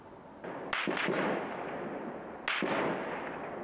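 Sharp blasts echoing across a valley: a quick run of about three a second in, then two more near three seconds in, each trailing off in a long reverberating rumble.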